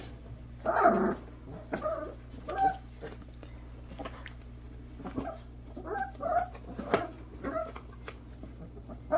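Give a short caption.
Three-week-old Bordoodle puppies growling and giving short puppy calls as they play, in scattered short bursts.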